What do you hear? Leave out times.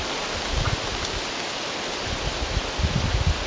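Wind rustling the leaves of a forest canopy in a steady rush.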